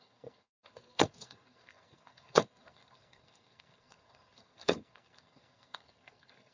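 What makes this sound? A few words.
knife chopping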